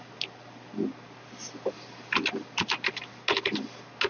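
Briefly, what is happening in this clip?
Typing on a computer keyboard: quick runs of keystroke clicks.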